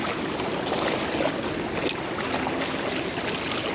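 Small waves lapping and washing against the rocks of a seawall, a steady splashing hiss, with a single sharp click about two seconds in.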